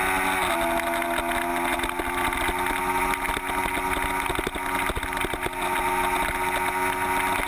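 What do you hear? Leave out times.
Kawasaki Ninja 250's parallel-twin engine running hard at speed, with heavy wind rush.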